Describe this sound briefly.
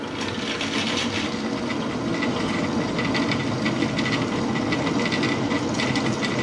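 Floor-standing drill press running.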